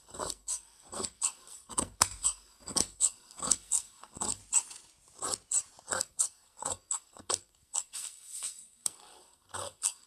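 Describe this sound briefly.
Large steel tailor's shears cutting through cloth.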